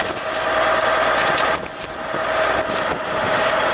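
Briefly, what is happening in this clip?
Fire engine's motor and pump running at a steady pitch, with water spraying from a fire hose nozzle.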